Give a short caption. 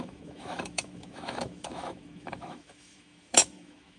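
Irregular clicks and clinks of small hard objects being handled.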